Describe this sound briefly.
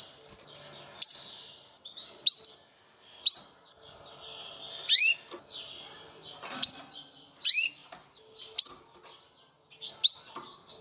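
Female domestic canary giving its mating call.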